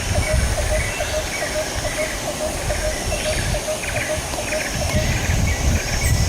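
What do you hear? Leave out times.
Bush ambience of animal calls.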